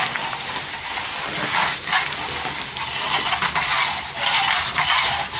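Milk cooking down into khoya in a large pan over a high fire: a steady sizzling and bubbling with irregular surges.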